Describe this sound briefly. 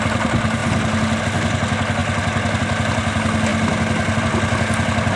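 Vintage tractor engine running steadily as it pulls a plough through the field, getting gradually louder as it comes closer.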